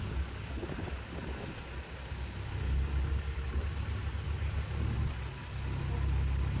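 Semi tractor's diesel engine working under load as it pushes a caboose back over soft sand: a deep, steady engine sound that grows louder about three seconds in.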